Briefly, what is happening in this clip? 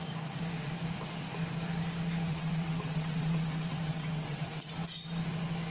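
Steady mechanical hum with a hiss over it, as of a kitchen fan or burner running, while a gravy simmers in a steel pan.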